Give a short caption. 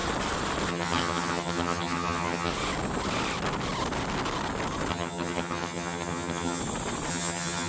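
Wind rushing over the microphone of a camera on a moving two-wheeler, with the engine and road noise of riding underneath; a steady, dense noise throughout.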